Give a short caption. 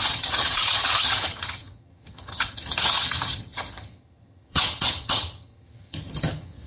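Broken slate pencil pieces pouring from a wire-mesh strainer onto a stainless steel plate and being tossed about on it.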